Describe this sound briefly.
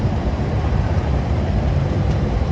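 A car engine running at idle: a steady low rumble.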